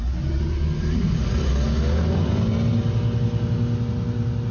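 MerCruiser 5.7 small-block V8 sterndrive engine revving up from idle, then holding steady at about 3,200 rpm under propeller load in a test tank, about as high as it will turn there.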